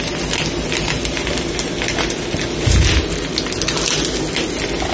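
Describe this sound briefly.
An over-medium egg frying in a greased nonstick pan, sizzling steadily with many scattered small pops and crackles.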